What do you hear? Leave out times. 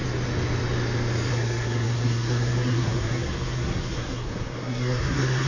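Kawasaki Z1000's inline-four engine pulling at steady, fairly constant revs under riding load through a bend, with a slight rise in pitch now and then.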